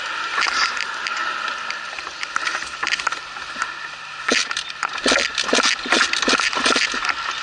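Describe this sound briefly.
KTM off-road motorcycle engine running at a low idle.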